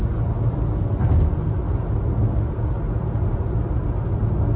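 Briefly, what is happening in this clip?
Steady low rumble of a car's tyres and engine at motorway speed on a wet road, heard inside the cabin.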